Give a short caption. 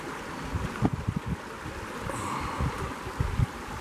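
Shallow river riffle running over stones: a steady rush of moving water.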